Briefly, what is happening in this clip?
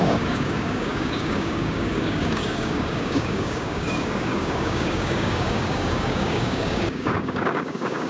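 City street traffic: vehicles passing.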